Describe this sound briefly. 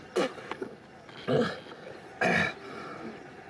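A man coughing in about ten short, irregular bursts.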